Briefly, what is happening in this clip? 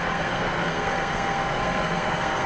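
Metal lathe running with a steady whine.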